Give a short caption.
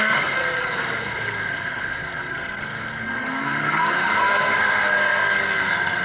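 Vintage 340 cc two-stroke racing snowmobile engine heard from on board, revving hard and easing off as it races.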